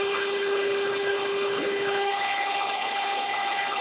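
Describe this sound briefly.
CNC router spindle carving cherry wood with a small bit.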